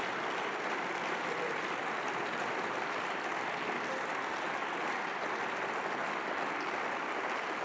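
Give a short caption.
Long, steady applause from many members of parliament clapping in a large chamber, greeting a vote result.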